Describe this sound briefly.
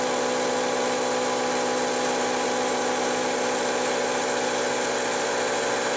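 Milling spindle of a FICEP Valiant CNC beam drill line cutting a steel beam flange: a loud, steady whine of several tones over a hiss of cutting noise.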